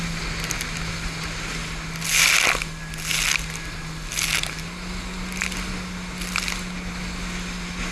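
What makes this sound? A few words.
jet ski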